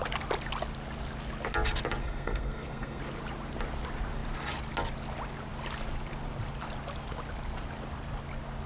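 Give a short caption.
Steady rush of river current around a wading angler, with a few short splashes and knocks scattered through it.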